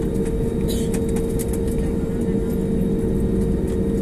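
Jet airliner's engines at taxi power heard from inside the cabin: a steady drone with a constant hum, and a few light clicks and rattles as the plane rolls along.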